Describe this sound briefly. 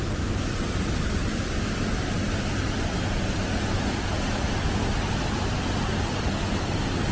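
Steady, even rush of waterfalls spilling over rock ledges into a pool.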